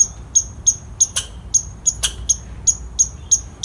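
Tree squirrel calling: a steady run of short, high chirps, about three or four a second, with two sharper clicks partway through.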